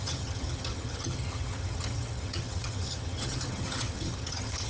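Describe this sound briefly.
Thin laser-cut wooden puzzle pieces clicking and tapping faintly against each other as they are handled and slotted together.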